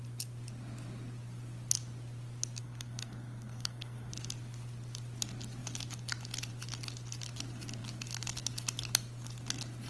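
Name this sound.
screwdriver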